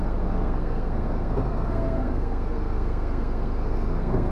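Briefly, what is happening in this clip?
Electric 4x4 recovery winch running in one long pull under load, heard from inside the vehicle's cabin over the engine's steady idle.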